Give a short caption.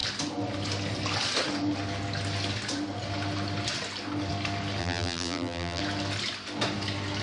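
Hoover top-loading washing machine agitating a full load.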